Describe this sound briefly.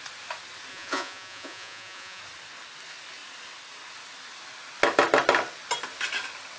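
Fenugreek greens sizzling as they are stir-fried over a high flame, a steel spatula scraping and knocking against the pan. The sizzle runs steadily.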